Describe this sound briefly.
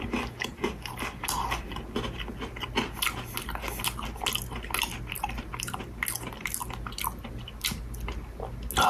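Close-up chewing and biting of chilled cookies-and-cream Pocky biscuit sticks: many small, crisp crunches scattered irregularly, with a few louder bites.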